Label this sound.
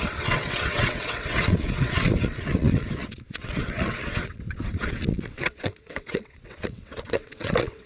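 ice auger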